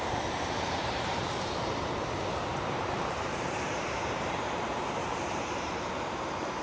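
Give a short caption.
Steady jet engine noise from a Boeing 747-8's four GEnx turbofans on the airfield.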